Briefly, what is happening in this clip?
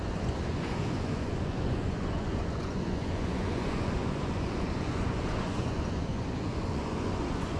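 Surf breaking and washing up a beach, with wind buffeting the microphone and a steady low rumble.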